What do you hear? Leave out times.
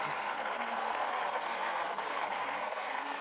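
Plastic toy excavator pushed by hand over rough concrete.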